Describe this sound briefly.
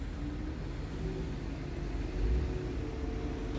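Low, steady outdoor rumble of wind on the microphone and distant traffic.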